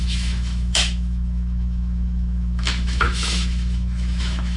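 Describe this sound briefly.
Inuit frame drum being tightened by hand: a few scattered small clicks and taps of the wooden drumstick and lacing string working against the drum's rim, over a steady low hum in the room.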